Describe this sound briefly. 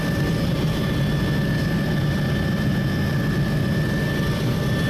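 Helicopter in flight heard from inside the cabin: a loud, steady drone of engine and rotor with a constant high whine over it.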